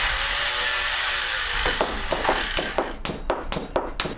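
A steady rasping noise, then from about two seconds in a quick run of sharp knocks, about four a second: a dead blow hammer striking a hydraulic hose fitting.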